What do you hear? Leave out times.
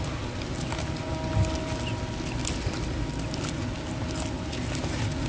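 Young Galápagos tortoises biting and chewing a prickly pear cactus pad: scattered faint crunching clicks.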